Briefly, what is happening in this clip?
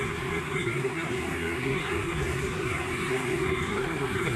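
Case IH Farmall 100 tractor running under load, driving a rear-mounted PTO rotary mower (slasher) that is cutting rice stubble. It grows steadily louder as it approaches.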